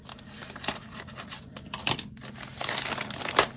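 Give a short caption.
Plastic poly mailer bag crinkling and rustling with scattered sharp crackles as hands handle it and open it.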